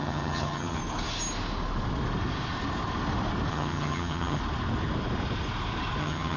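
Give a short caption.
New Way Sidewinder automated side-loader garbage truck working at the curb: the engine runs steadily while the hydraulic arm lifts a wheeled recycling cart, tips it into the hopper and sets it back down, with scattered clanks.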